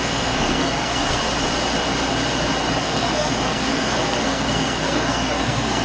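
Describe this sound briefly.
Steady background hiss with a faint low hum and a thin high-pitched tone, unchanging throughout; no distinct button click or other event stands out.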